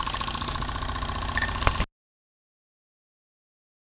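Model live-steam traction engine, a D.R. Mercer Type 2 fired by methylated spirits, running steadily with a fast, even beat. It ends with a sharp click and then cuts off abruptly about two seconds in.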